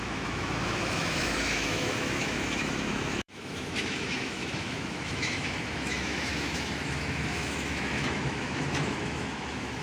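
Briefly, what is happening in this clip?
Busy road traffic passing close by: container-hauling tractor-trailers and cars with engine drone and tyre noise.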